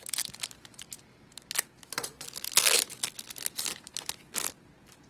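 Foil wrapper of a Garbage Pail Kids Chrome trading-card pack being torn open and crinkled, a string of sharp crackles and rips, the loudest about two and a half seconds in.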